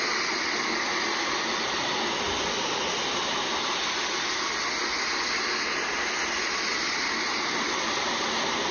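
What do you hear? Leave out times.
Pressure washer jet spraying water into a finned metal coil.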